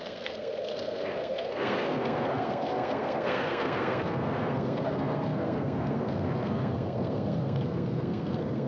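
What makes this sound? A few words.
rumble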